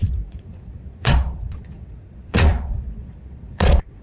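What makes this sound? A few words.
slime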